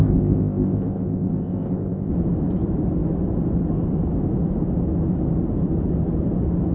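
Steady low drone of jet engines and airflow heard inside an airliner cabin, starting abruptly a moment in after a brief silence.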